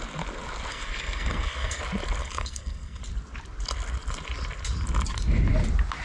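A foil dried-meal pouch crinkling, with a spork scraping and clicking inside as water is stirred into the food. It comes as faint, scattered small crinkles and clicks.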